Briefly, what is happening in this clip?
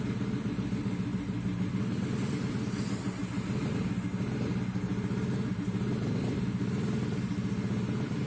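Tuned Yamaha scooter engines running together.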